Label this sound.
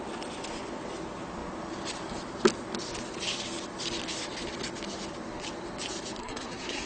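sewing machine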